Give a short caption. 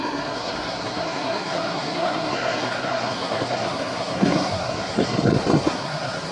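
HSB narrow-gauge diesel railcar pulling away from the platform: steady engine and running noise.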